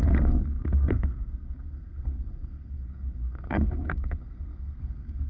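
Wind buffeting the microphone of a camera mounted on a windsurf sail while sailing in gusty conditions: a steady low rumble, with bursts of sharp crackles and knocks in the first second and again about four seconds in.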